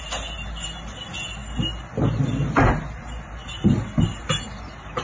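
A handful of short, sharp knocks and clicks, the loudest about two and a half seconds in.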